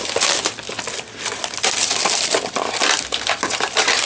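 Crinkling of a foil-wrapped Panini Prizm Choice trading-card pack as it is handled, in irregular sharp crackles.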